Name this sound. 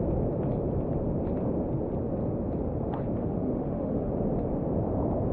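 whitewater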